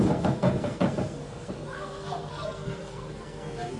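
A few sharp knocks and clatter against a fairground ride car as people climb in, with voices in the background.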